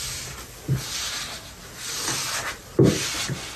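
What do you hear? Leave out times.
Squeegee strokes over a wet vinyl decal on a car hood: faint swishing and rubbing as water and air bubbles are pushed out from under the vinyl, with about a dozen short, irregular knocks.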